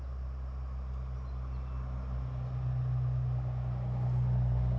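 A low, steady engine hum that grows gradually louder.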